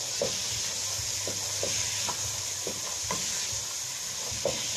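Wooden spoon stirring green peas and tomatoes in a stainless steel pot, knocking and scraping against the pot in short irregular strokes about every half second, over a steady sizzle of the vegetables frying.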